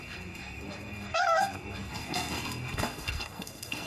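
A beagle puppy gives one short, high-pitched yip, its pitch wavering, about one and a half seconds in.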